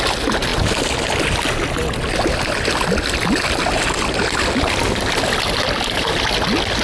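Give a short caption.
A hooked trout thrashing and splashing at the surface close to the bank, with many short sharp splashes over the steady rush of river water.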